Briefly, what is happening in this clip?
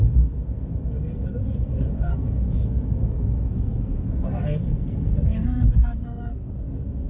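Car cabin noise while cruising on an expressway: a steady low road and engine rumble.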